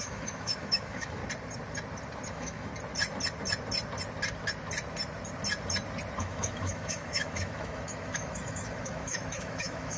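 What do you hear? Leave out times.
Komatsu hydraulic excavator working soil.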